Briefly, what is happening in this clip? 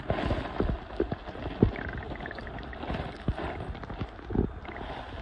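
Muffled underwater knocking and scraping over a rushing water noise, as a hand digs in a silty, stony riverbed and lifts out a mussel shell.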